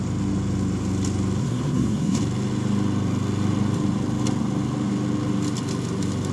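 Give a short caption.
Small lawn mower engine running steadily under load while mowing.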